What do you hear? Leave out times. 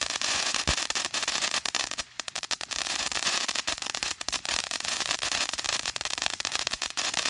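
Phantom Fireworks ground fountain spraying sparks with a steady hiss.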